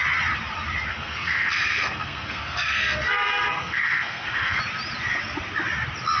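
Crows cawing: a string of short, harsh calls, about one or two a second.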